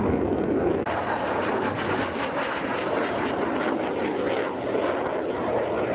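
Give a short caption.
Saab JAS-39 Gripen fighter's Volvo RM12 turbofan flying a display pass, a steady loud rushing jet noise.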